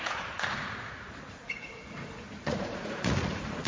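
Faustball bouncing and being caught on a wooden sports-hall floor: a few separate thumps, mostly in the second half, after the last scattered claps at the start. A brief high squeak near the middle.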